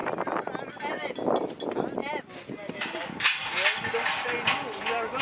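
Indistinct voices of people talking, with wavering voiced calls in the second half.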